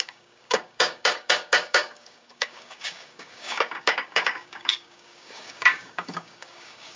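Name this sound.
metal tools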